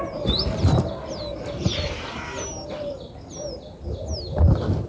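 Indian robins at the nest giving a run of short, high, falling chirps, repeated many times. Two soft thumps come about a second in and again near the end.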